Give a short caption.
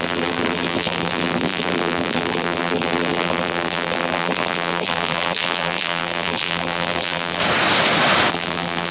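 Sea surf breaking and washing up the beach.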